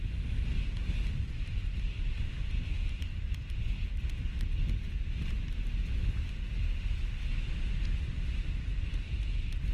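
Wind buffeting a GoPro's microphone as a skier runs downhill at speed, a steady loud rumble, with the continuous hiss of skis scraping over snow.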